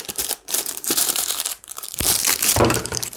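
Plastic MRE packaging, most likely the spoon's wrapper, being crinkled and tugged at by hand as a hard-to-open packet is torn open; the rustling and tearing get louder about halfway through.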